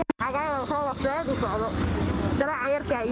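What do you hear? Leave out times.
Speech only: a voice talking steadily into a handheld microphone over a low background hum.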